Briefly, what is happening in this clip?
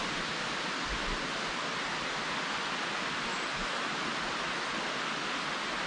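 Steady rushing of running water, like a burn or small waterfall beside the path.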